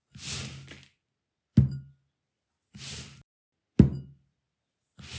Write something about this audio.
Sound effects > Objects / House appliances
Glass - Set and place
Place a glass on the table and move it forward on a napkin. * No background noise. * No reverb nor echo. * Clean sound, close range. Recorded with Iphone or Thomann micro t.bone SC 420.
bell, celebration, champagne, chic, classy, cling, french, posh, tchin-tchin, toast, wed, wine